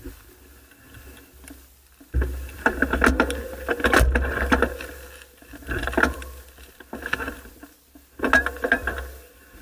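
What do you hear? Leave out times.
Mountain bike ridden over a rough forest trail: irregular clatter and sharp clicks from the bike over bumps, in uneven surges, over a low rumble.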